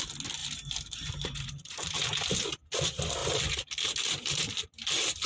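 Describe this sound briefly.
Clear polythene wrapping crinkling in irregular bursts, with short gaps, as hands handle it and pull it from the car bumper guard strips.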